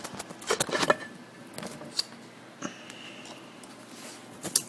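Banks Sidewinder TE06H turbocharger housings being worked apart by hand: the compressor housing, still sticking a little, is pulled off the center housing with a run of metal clicks, knocks and scrapes, thickest about a second in and again near the end.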